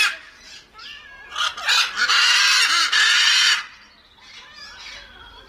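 A macaw gives loud, harsh squawks: one is ending right at the start, and a longer one of about two seconds comes in the middle. Quieter, shorter calls are heard between and after them.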